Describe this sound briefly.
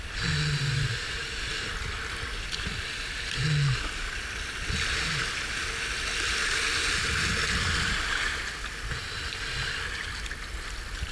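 River water rushing and splashing around a racing kayak running a shallow rapid, with the paddle blade dipping in now and then.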